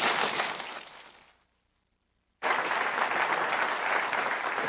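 Audience applauding. The applause fades out about one and a half seconds in, drops to dead silence for about a second, then cuts back in abruptly and carries on.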